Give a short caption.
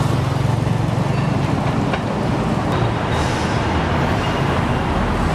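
Steady city road-traffic noise, with an INKA-built diesel multiple unit train approaching along the track.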